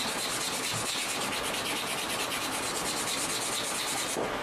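Sanding stick rubbed in quick, even back-and-forth strokes over a small plastic model exhaust pipe, giving a faint, fast scratching rhythm that stops a little before the end.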